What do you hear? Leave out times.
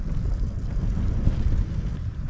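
Gas camping stove burning under a pot, with a steady low rumble of wind against the tent.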